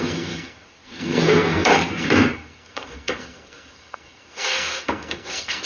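Wooden cabinet drawer sliding out and being pushed back in, wood rubbing on wood, closing with two sharp knocks. Then softer rubbing and light clicks as a wooden cabinet door is swung open.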